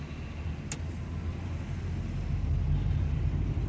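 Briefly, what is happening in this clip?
Car interior noise while driving.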